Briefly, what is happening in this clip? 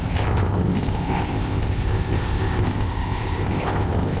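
Racing kart engine heard onboard at speed, its pitch rising and falling again and again with acceleration and braking through the corners, over a loud steady rumble.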